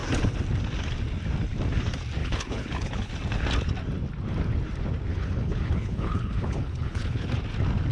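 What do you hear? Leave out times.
Wind buffeting the camera microphone while a Yeti SB150 mountain bike rolls over a dirt singletrack, with the rumble of the tyres on the trail and frequent short rattles and clicks from the bike over rough ground.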